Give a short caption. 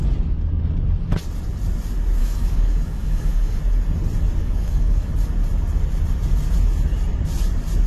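Steady low rumble of a car driving on a road, heard from inside the cabin.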